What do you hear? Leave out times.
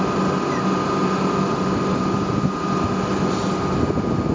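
Comeng electric suburban trains running at a station platform: a steady electrical hum and whine over rolling noise.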